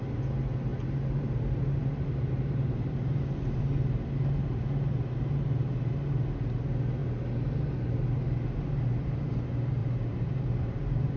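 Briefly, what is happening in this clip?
Steady car-cabin drone of engine and tyre noise while cruising on an expressway, with a few faint clicks.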